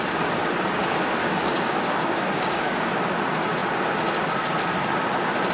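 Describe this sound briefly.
Steady tyre and road noise heard from inside a car's cabin while driving on a freeway, with a few brief faint clicks.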